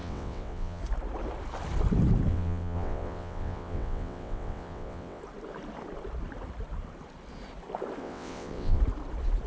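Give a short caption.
Shallow river water rushing and lapping around the wading angler, with wind buffeting the microphone in gusts.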